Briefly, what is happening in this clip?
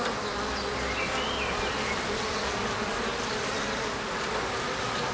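Honeybees buzzing at a hive entrance: many wingbeats blending into a steady, wavering hum as bees fly in and out.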